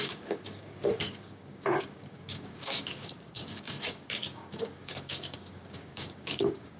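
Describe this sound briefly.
Tarot cards being gathered, shuffled and laid down on a table.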